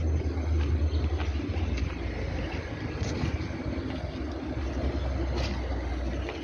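Low, fluctuating rumble of wind buffeting a phone's microphone while walking outdoors.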